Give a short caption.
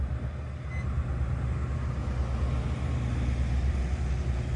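Railroad weed spray train cars rolling past on the rails, a steady heavy rumble of wheels on track with clicks over the rail joints.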